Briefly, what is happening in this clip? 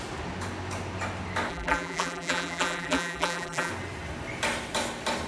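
Hand work on metal parts of a concrete pump's water pump.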